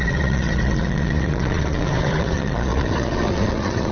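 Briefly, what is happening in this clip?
Mi-17-type transport helicopter flying overhead: steady rotor and engine drone.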